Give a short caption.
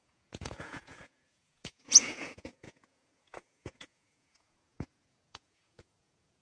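Hiking boots stepping and scraping on clear lake ice: scattered clicks and short crunches.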